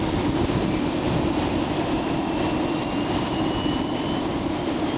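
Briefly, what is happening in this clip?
Fairchild Hiller FH-1100 helicopter's Allison 250 turboshaft engine starting: a rising turbine whine.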